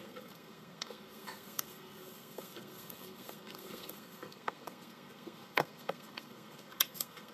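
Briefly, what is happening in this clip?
A metal ice-cream scoop working ice cream out of a paper pint tub into a glass bowl: scattered scrapes, clicks and taps.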